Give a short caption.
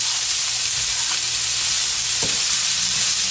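Shrimp, onions and chillies sizzling steadily in oil in a nonstick frying pan.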